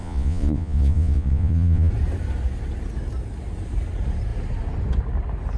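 Low rumble of a car, louder for about a second and a half shortly after a single knock near the start.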